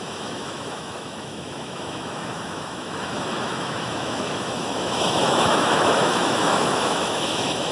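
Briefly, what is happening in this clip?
Ocean surf on a sandy beach: small waves breaking and their foam washing up the sand.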